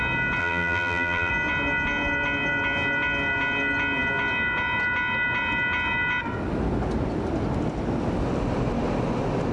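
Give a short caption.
Sacramento RT light rail train passing through a grade crossing, its traction motors whining in shifting, stepped tones under a steady high-pitched tone.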